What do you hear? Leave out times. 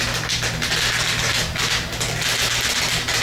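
Plastic packet of grated cheese crinkling and crackling as it is squeezed and shaken, in repeated bursts with short pauses between, over a low steady hum.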